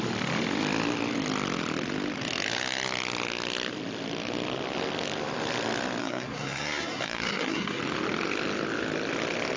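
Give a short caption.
Dirt bike engines running and revving, the pitch rising and falling with the throttle.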